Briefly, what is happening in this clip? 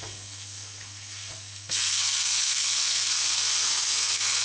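Water poured into a hot frying pan of toasted rice, hissing and sizzling loudly.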